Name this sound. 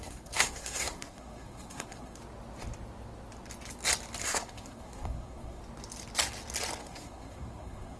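card pack wrapper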